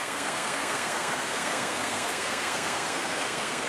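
Fast-flowing mountain river rushing over rocks, a steady unbroken rush of whitewater.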